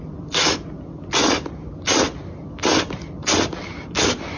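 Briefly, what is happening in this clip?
A person slurping food off chopsticks.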